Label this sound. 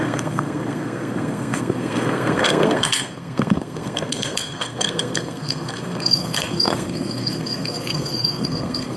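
cat eating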